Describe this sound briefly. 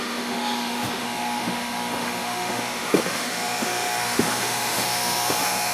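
Steady motor-like hum with a few thin held tones, and scattered soft clicks over it.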